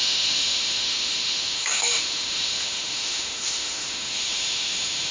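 A brief clink of crockery and utensils about one and a half seconds in, with a smaller click a couple of seconds later, over a faint, steady high-pitched hiss.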